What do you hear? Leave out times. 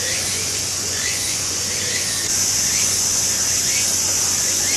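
Insects chirping and buzzing.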